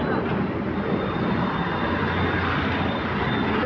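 Road traffic on a busy city street: the steady noise of vehicle engines and tyres, with a low engine drone that grows stronger midway through.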